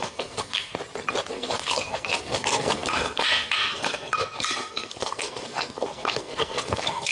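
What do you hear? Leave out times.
Close-miked eating: wet chewing with many small clicks, and a wooden spoon clicking against a glass bowl.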